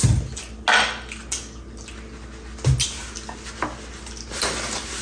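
Crab leg shells being handled and cracked at a table: a few sharp clicks, plus two dull knocks, one soon after the start and one about three seconds in.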